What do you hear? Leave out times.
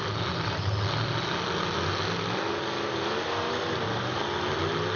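Several demolition derby cars' engines revving and surging as they push and ram one another, with a few sudden knocks of bodywork hitting bodywork.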